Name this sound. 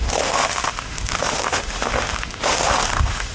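footsteps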